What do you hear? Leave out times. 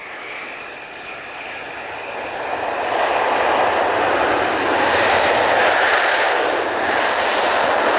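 Mitsubishi F-2 fighter's F110 turbofan engine roaring as the jet rolls along the runway.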